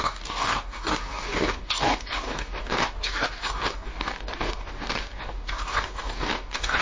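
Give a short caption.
Close-miked drinking: slurping and gulping a milky drink from a glass, with dense, quick crackly mouth clicks throughout.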